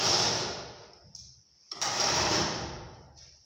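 Demolition noise from a timber ceiling structure being pulled down. There are two loud, rough crashing and scraping sounds about two seconds apart, each dying away over a second or so.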